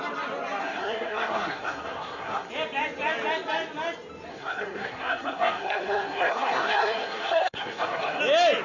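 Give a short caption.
Many voices talking over one another in indistinct chatter.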